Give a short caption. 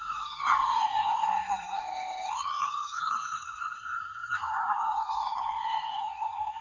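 A siren wailing up and down in repeated cycles, with a blue merle puppy howling along, its head thrown back. Before that comes a short, loud, noisy sound.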